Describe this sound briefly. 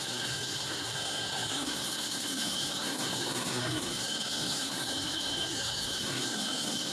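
Metal lathe running steadily with its gear whine while the cutting tool trims the edge of a large spinning metal disc.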